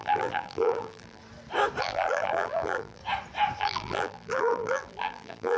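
Young puppies whining and yipping in many short, high cries, two or three a second, with a brief lull about half a second in.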